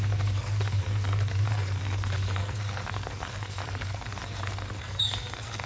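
Rain pattering on garden leaves and flowers, a dense run of small drop ticks over a steady low hum. A brief high chirp comes about five seconds in.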